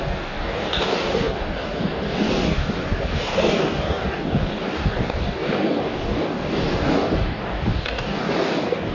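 Wind buffeting the microphone in uneven gusts, over river water washing against a sandy bank.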